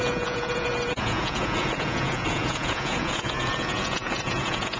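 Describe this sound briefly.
Steady rush of air streaming past a Standard Cirrus glider's cockpit canopy in flight.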